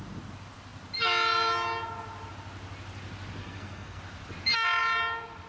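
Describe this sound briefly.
Norfolk Southern diesel freight locomotive sounding its multi-chime air horn: three short blasts over the low rumble of its engine.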